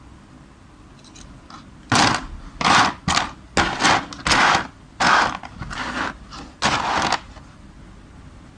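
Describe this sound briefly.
Dry agarwood (oud) chips clicking, scraping and rustling against one another and the table as a gloved hand stirs and lifts them, in irregular bursts with pauses.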